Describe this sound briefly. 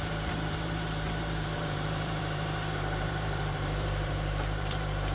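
Diesel engine of a John Deere 120 excavator running steadily at a constant speed.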